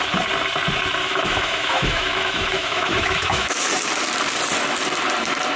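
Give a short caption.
Kitchen sounds of making a hot drink.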